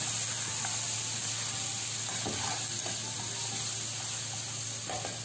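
Pork ribs sizzling in hot oil in a frying pan as they are sautéed and stirred with a spatula. The spatula scrapes and knocks against the pan a few times, about halfway through and again near the end.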